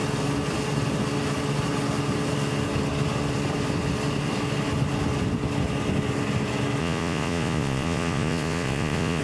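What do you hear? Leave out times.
Tow boat's engine running steadily at towing speed, heard from aboard, over the rush of water from the wake.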